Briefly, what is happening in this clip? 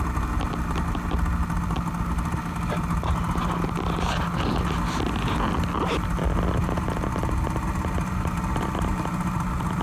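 Ski-Doo Summit 800 snowmobile's two-stroke engine running steadily under load as it climbs a snow slope. Its drone shifts slowly in pitch and is fairly faint, with scattered clicks.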